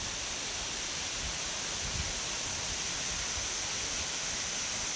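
Second fall of the Chutes du Carbet, a tall waterfall, pouring onto rocks: a steady, unbroken rush of falling water with a low rumble beneath.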